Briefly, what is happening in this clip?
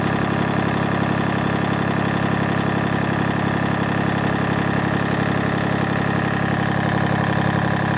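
Yanmar 3TNV84 three-cylinder diesel engine running at a steady speed.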